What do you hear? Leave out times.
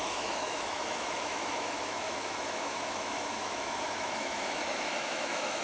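Domestic hairdryer lying on the floor, running steadily on its cool setting: an even rush of air with a faint whine from the motor.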